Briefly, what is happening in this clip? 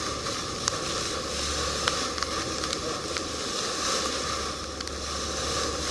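Boat under way: water rushing and hissing past the hull over a steady low hum.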